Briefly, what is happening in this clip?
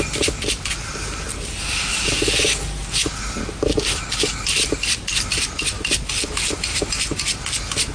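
Small paintbrush stroking and dabbing copper paint onto a turned wooden vase.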